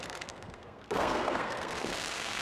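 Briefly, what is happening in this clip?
Fireworks: a dense crackling hiss of low spraying fireworks.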